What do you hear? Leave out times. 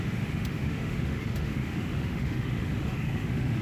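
Go-karts running on the track, heard as a steady low engine drone.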